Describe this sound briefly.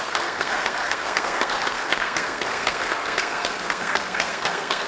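The last piano-and-cello note dies away into a brief hush.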